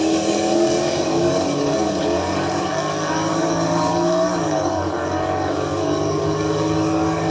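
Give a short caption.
Car engine running, its pitch rising and falling gently a few times.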